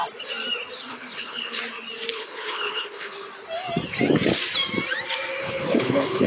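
Domestic geese calling in short bursts, about halfway through and again a little later.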